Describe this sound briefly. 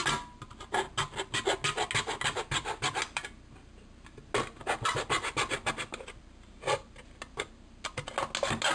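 A pointed tool scratching and scoring around the side of a thin aluminium drink can, in bursts of rapid rasping strokes with short pauses between them.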